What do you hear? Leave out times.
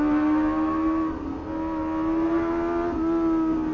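Kawasaki ZX-25R's 250 cc inline-four engine running at steady high revs under way, a high engine note whose pitch creeps slowly upward.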